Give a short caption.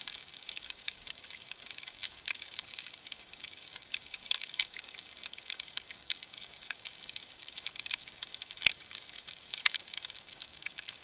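Underwater crackle of snapping shrimp.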